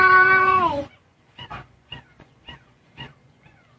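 A long drawn-out cry, held about two seconds and ending about a second in, followed by a few faint clicks.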